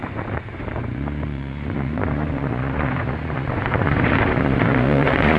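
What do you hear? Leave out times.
Wind noise on the microphone over a BMW R 1200 GS Adventure's flat-twin engine while riding.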